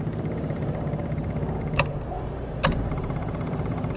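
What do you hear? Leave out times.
Predator 670 V-twin engine on a Mud Buddy surface-drive mud motor idling steadily, fed by an aftermarket electric fuel pump.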